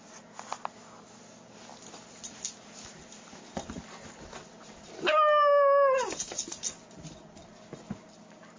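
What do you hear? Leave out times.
A dog giving two drawn-out, high-pitched cries while play-wrestling.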